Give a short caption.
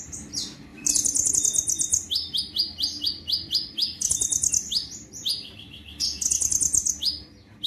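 Male kolibri ninja (konin) sunbird singing hard: rapid-fire bursts of very high, staccato notes and fast trills.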